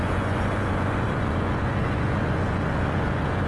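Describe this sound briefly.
Car engine idling steadily, heard from inside the cabin.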